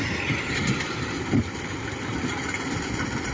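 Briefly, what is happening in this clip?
Kubota DC-105X rice combine harvester running as it cuts and threshes rice: a steady engine drone with threshing noise.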